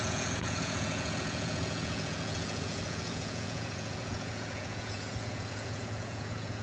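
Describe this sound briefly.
Six-cylinder Perkins diesel engine of an Ursus C-385 tractor running steadily under load while pulling a plough.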